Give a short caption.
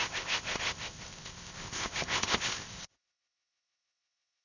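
Curved-blade pruning saw cutting through a weathered log with fast, even back-and-forth strokes.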